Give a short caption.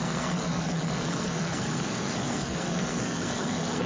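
Loud, steady engine noise with a low hum running throughout.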